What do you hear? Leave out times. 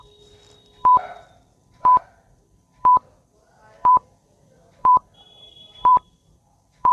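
Countdown timer beeps.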